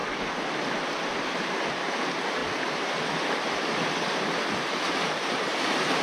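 Fast river current rushing over a shallow rocky riffle, a steady rush of water that grows a little louder toward the end.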